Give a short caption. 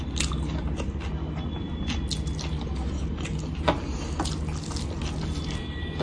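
Close-miked eating sounds of chicken biryani eaten by hand.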